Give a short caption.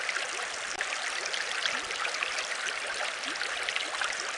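Aquarium bubble sound: a steady, dense stream of many small bubbles rising and popping, without a break.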